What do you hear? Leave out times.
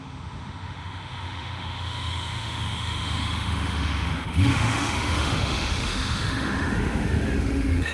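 2017 Camaro SS's V8 fitted with a ProCharger D1X supercharger, driving.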